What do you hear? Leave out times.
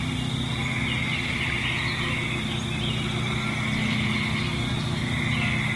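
A chorus of frogs calling.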